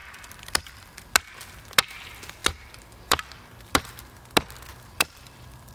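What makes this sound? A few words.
hatchet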